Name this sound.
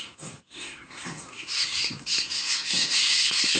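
myna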